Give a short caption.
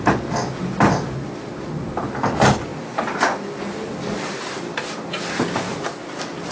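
Grooming shears snipping in short, scattered clicks as a small dog's coat is tidied.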